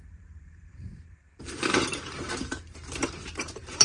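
Old dishes, glassware and crumbly debris clattering and rustling as a hand rummages through a box of junk: a quiet start, then from about a second and a half in a dense run of clicks, knocks and scraping.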